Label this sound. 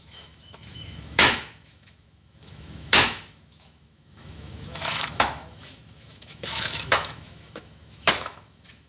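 brake caliper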